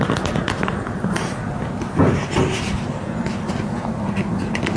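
Handling noise from a phone held close to the microphone: rubbing and small clicks, with one sharp click about half a second in and a couple of softer knocks a little later.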